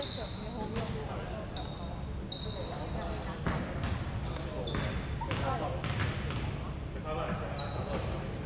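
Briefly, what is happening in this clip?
Basketball shoes squeaking in short high chirps on a sports-hall court floor, with a basketball bouncing now and then. Voices murmur in the reverberant hall.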